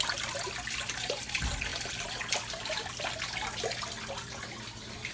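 Water trickling and splashing in a small pond, a steady busy patter, with one dull low thump about one and a half seconds in.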